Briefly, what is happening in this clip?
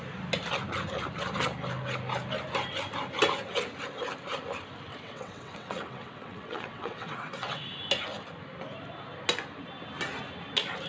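A cooking spoon stirring a thick curry gravy in a nonstick pan, scraping through the sauce with sharp taps against the pan.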